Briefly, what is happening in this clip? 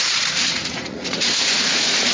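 Aluminium foil crinkling and crackling as it is folded and pressed by hand around a wrapped brisket, with a couple of brief pauses.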